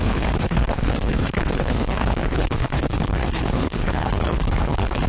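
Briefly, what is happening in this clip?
Live rock band with drums, bass guitar, electric guitar and a singer, recorded so loud on a small camera's microphone that the sound is overloaded and distorted into a dense, bass-heavy roar.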